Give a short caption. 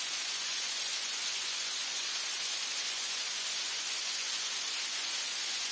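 Steady, even hiss with no other sound in it, the kind of noise a recording makes on its own.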